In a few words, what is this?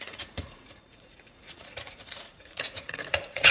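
rotary tool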